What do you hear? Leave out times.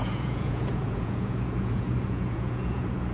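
Steady low hum of a car's engine idling, heard from inside the cabin, with a few faint light clicks over it.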